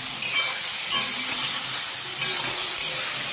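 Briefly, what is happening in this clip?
Eggplant and potato pieces sizzling in hot spiced oil in a kadai while a flat metal spatula stirs them, scraping and clicking against the pan: the vegetables being fried down in the masala.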